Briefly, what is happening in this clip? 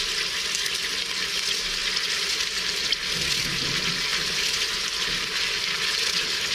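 Steady sizzling of meat and sliced onion frying in an Instant Pot's inner pot.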